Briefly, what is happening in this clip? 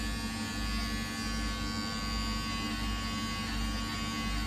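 Electric hair clippers running with a steady buzz while cutting a boy's short hair.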